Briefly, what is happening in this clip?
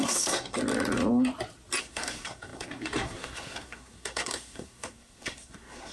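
A domestic sewing machine stitching a zipper onto glitter vinyl in short runs.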